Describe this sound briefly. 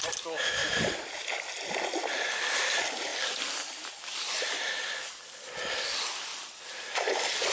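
A hooked trout being played on a fly rod, splashing and sloshing at the surface in irregular bursts, with the fly line handled and stripped in by hand.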